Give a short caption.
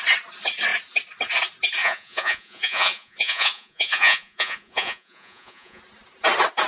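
Metal ladle and pot gripper clattering and scraping against aluminium pots as mashed boiled potato is scooped into a pan.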